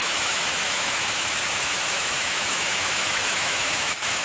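Heavy rain falling steadily: a dense, even hiss of a downpour on flooded ground and grass, with a brief dip in loudness about four seconds in.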